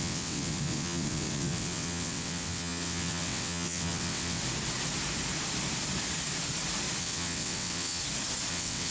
Soundscapes > Nature
STORM-Samsung Galaxy Smartphone, CU Big, Wind, Rain, Thunder, Juneteenth Nicholas Judy TDC
Big wind, rain and thunderstorm composite in Juneteenth.
big, field-recording, Phone-recording, rain, rainstorm, storm, thunder, thunderstorm, weather, wind, windstorm